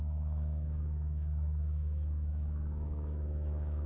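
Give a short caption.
An engine running steadily at idle: a low, even drone.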